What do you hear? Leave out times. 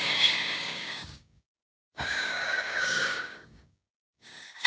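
A woman's painful hiccups and laboured breathing: a quick run of about a dozen short voiced breaths, two long breaths.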